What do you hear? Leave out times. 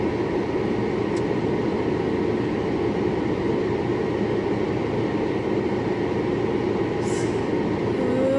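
Steady noise inside a car's cabin from the running vehicle, even and unbroken.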